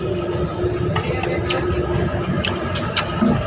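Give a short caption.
Metal spoon clinking and scraping against a plate while eating.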